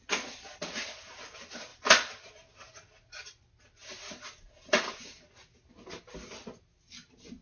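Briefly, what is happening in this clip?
Scattered knocks and clatters of things being handled in a kitchen.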